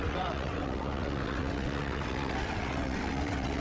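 Outdoor poolside ambience: a steady rushing noise with a low rumble and a faint steady hum, with faint voices about half a second in.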